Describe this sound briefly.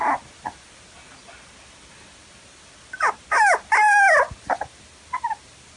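Toy poodle puppy whimpering.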